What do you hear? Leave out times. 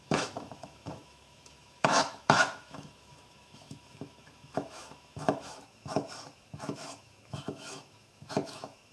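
Spyderco Native 5 folding knife chopping red bell pepper on a plastic cutting board.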